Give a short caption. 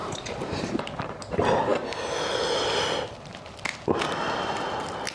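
Close-miked eating: wet smacking, slurping and sucking as meat is pulled from a boiled goat head by hand, with sharp snaps as the head is broken apart.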